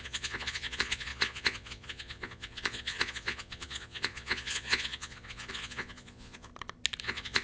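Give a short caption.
Continuous fast typing on a top-mount Xiyeon custom mechanical keyboard with a full aluminium plate, Gateron Black Ink linear switches fitted with films and lubed, and GMK keycaps. The keystrokes come as a dense stream of sharp clacks.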